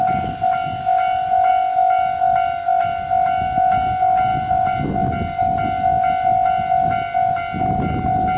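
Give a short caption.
Railway level-crossing alarm ringing.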